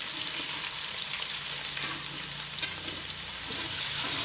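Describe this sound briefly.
Sliced red and green capsicum sizzling in hot oil in a wide metal uruli pan.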